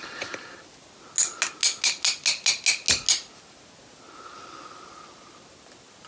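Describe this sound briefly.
A steel screwdriver rapping against a chainsaw carburetor body.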